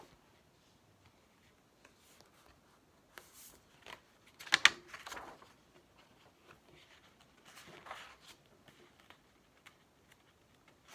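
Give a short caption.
Pages of a paperback book being leafed through and handled: scattered paper rustles and light taps.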